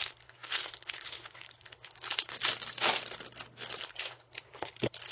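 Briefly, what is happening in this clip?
Football trading card boxes being torn open and their foil-wrapped packs handled: irregular tearing and crinkling of cardboard and wrappers, in uneven rustles with short pauses.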